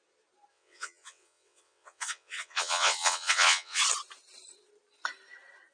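A picture-book page being turned by hand: a run of short, crisp paper rustles and crackles lasting a few seconds.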